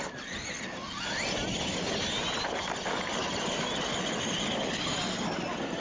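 R/C monster trucks racing, their electric motors and gearing whining, with a rising whine as they accelerate about a second in.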